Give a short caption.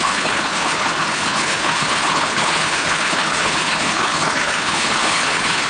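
A truck engine idles in the rain.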